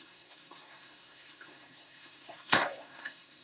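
Kitchen tap running into a stainless steel sink while dishes are washed by hand, with a single sharp clank about two and a half seconds in and a few small clicks after it.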